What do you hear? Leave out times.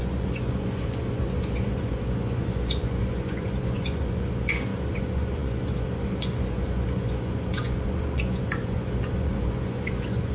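A cat lapping water from a stainless steel bowl: faint, irregular wet clicks and drips over a steady low hum.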